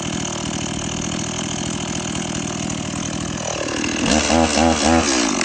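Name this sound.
chainsaw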